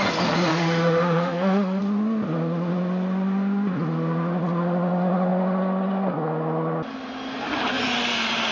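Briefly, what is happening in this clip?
Škoda Fabia rally car engine at full throttle over several passes, its pitch climbing and dropping sharply at each gearshift, sometimes held steady. Three or four loud hissing bursts of tyre and gravel noise break in as the car slides through corners.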